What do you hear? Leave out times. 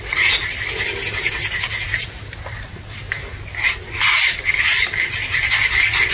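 Wooden stir stick stirring pigmented resin in a paper cup: a few faint scraping strokes against the cup.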